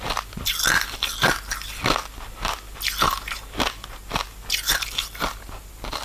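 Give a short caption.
Hollow ice being bitten and chewed close to a clip-on microphone: a dense, irregular run of sharp crunches.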